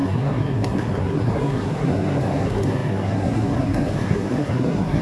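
Food court background din: a steady low hum with indistinct chatter from other diners, and a few faint clicks of cutlery against bowls.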